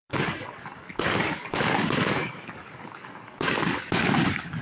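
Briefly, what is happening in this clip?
Aerial fireworks bursting overhead: about a dozen sharp bangs at uneven intervals, several coming in quick pairs, each one trailing off as it fades.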